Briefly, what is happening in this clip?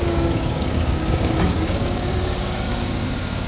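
Ramrod 1350 mini skid steer's 35 hp gas engine running, its pitch rising and dipping as the tracked loader drives and raises its bucket.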